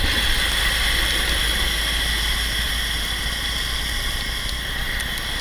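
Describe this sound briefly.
Riding noise picked up by a bicycle-mounted camera on a highway shoulder: a steady rush of wind and tyre noise with small rattling clicks.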